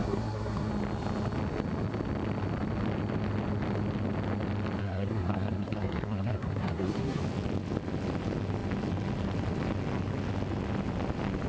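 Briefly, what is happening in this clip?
Multirotor drone's motors and propellers running steadily, a constant hum under a rushing wind noise on the onboard microphone.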